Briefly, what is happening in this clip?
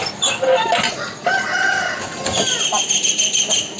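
Rooster crowing and chickens clucking: a string of calls.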